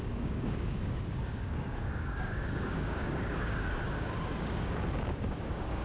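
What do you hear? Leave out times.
Onboard sound of a rental racing kart at speed: its engine running hard with heavy wind buffeting on the microphone.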